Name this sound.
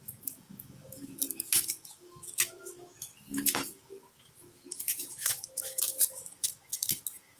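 tweezers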